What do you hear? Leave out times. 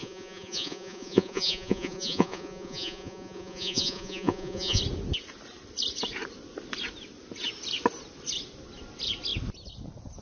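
Small birds chirping repeatedly in short high calls. A few sharp knocks stand out, from a metal dough scraper striking a wooden board.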